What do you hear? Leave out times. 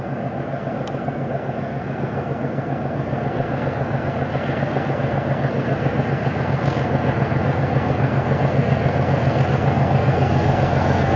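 Two Class 37 diesel-electric locomotives, each with an English Electric V12 diesel engine, working hard under power as they approach: a steady deep engine drone that grows gradually louder.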